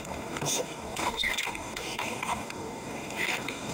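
Light plastic clicks and short scrapes, with a sharper crack at the very end: a plastic tab in a BMW panorama sunroof's guide track being broken off.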